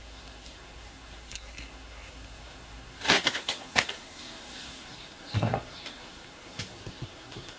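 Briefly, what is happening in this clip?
Corrugated plastic roofing sheets being handled and flexed: scattered clattering rattles and knocks.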